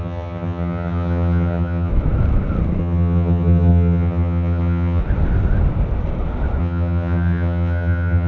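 Honda Vario 150 scooter being ridden along a road: a steady low rumble of wind and road noise on the rider's microphone, with a wavering whine that comes and goes.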